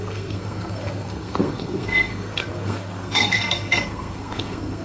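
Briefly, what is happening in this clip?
Blue crayfish crunching dry ramen noodles: scattered sharp clicks and crackles with a few longer crunching bursts, over a steady low hum.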